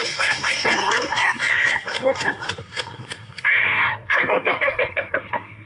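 A woman and a young girl laughing.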